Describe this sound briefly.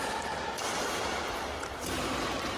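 Badminton rackets striking a Yonex Mavis 350 nylon shuttlecock back and forth in a rally.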